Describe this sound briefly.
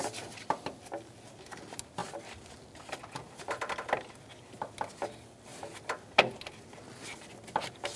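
Hands working in a car's engine bay: scattered clicks and taps of plastic parts and light rustling against the corrugated wiring loom and rubber hoses, with a few sharper clicks standing out.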